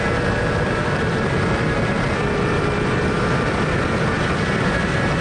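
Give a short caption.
Onboard sound of a Suzuki GSX-R 600 K8 inline-four race bike with a full Akrapovic exhaust, running at a fairly steady pitch under a dense rush of wind noise, with no clear gear changes.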